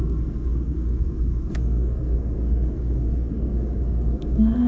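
A low, steady rumble from a cat's furry body pressed right against the camera microphone. About four and a half seconds in there is a brief pitched tone, then a short knock.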